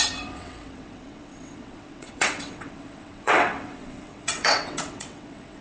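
A handful of separate light clinks and knocks from a glass spice jar, a metal spoon and a ceramic mixing bowl being handled. The first rings briefly, the loudest comes about three seconds in, and a quick cluster of clicks follows near the end.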